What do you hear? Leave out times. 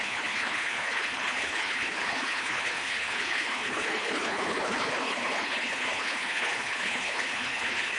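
Electric trains passing at speed on an overhead-wired main line.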